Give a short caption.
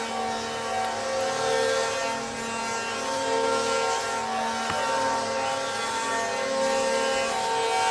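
Wooden axles of several ox carts singing.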